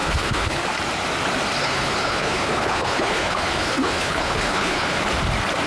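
Small sea waves lapping onto a pebbly shore, making a steady wash of water noise, with a few brief low rumbles.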